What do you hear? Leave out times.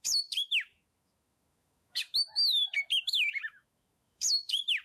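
Oriental magpie-robin (kacer) singing.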